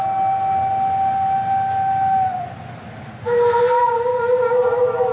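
Daegeum, the large Korean bamboo transverse flute, holding one long note that dips slightly in pitch as it ends. After a short pause, a lower long note starts, with a wavering tone.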